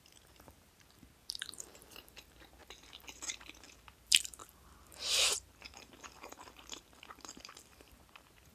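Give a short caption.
Soft, close-miked chewing of jjajangmyeon noodles: scattered wet mouth clicks and smacks throughout.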